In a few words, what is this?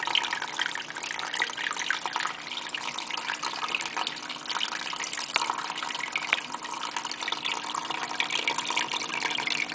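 water trickle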